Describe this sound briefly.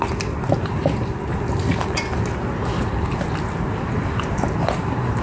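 Puppies gnawing and chewing on fully frozen whole raw tilapia.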